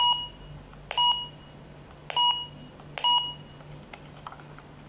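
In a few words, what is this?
walkie-talkie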